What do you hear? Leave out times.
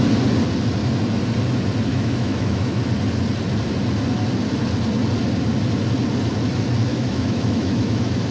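Horseshoe Falls at Niagara.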